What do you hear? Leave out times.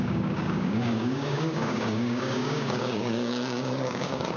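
Mitsubishi Lancer Evolution rally car's turbocharged four-cylinder engine driven hard past at stage speed, the revs rising and dropping through gear changes.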